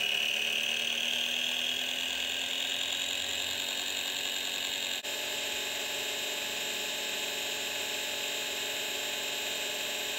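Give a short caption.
Electric motor and 3D-printed carbon-fibre PETG main gear of an RC helicopter spinning up with no main blades fitted.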